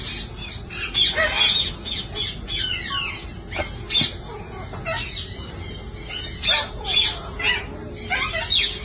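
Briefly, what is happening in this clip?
Birds squawking and chirping in many short, irregular calls, some sliding in pitch.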